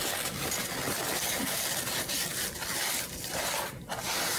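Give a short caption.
Fingers rubbing and pressing glued paper down onto a small glass bottle, with a paper towel crinkling against it: a continuous faint scratchy rustle.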